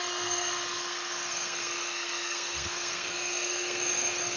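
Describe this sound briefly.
Dremel rotary tool running at medium speed with a small drill bit, boring a hole into a plastic faceplate: a steady motor whine at an even pitch.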